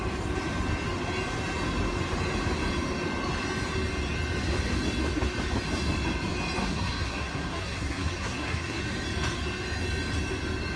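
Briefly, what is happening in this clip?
Freight train of tank cars, covered hoppers and boxcars rolling past close by: a steady, loud rumble of steel wheels on rail, with thin, steady high tones over it and a few faint clacks.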